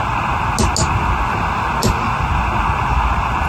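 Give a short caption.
Computer mouse button clicks while the map is dragged.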